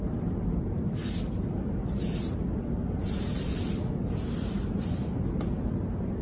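Mechanical pencil drawing lines on paper along a paper arch template: about five short scratchy strokes of varying length between about one and six seconds in, over a steady low hum.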